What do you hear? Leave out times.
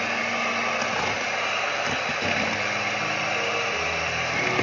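Electric hand mixer running steadily, its beaters whisking eggs and powdered sugar into cake batter in a plastic bowl.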